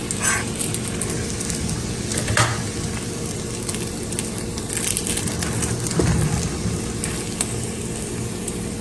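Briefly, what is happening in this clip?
Potato-filled pastries shallow-frying in oil in a small nonstick pan, a steady sizzle. A fork and spatula clink and scrape against the pan now and then as the pieces are turned.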